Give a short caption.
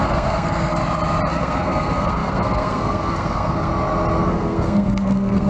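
Silage harvesting machinery running steadily: a Claas Jaguar self-propelled forage harvester chopping grass and blowing it into a trailer pulled alongside by a tractor.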